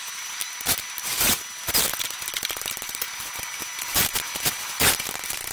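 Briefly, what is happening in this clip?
Hands working on a wooden frame: irregular clicks, taps and light knocks from pine boards and metal corner clamps being handled and set down.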